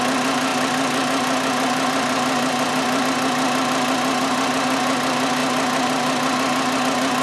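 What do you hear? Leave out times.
VW 2.5-litre inline five-cylinder engine idling steadily while misfiring on cylinder two, whose ignition coil has failed.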